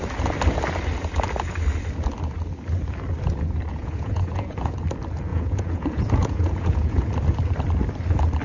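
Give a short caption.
Wind buffeting the microphone and mountain bike tyres rolling fast over a rough dirt trail.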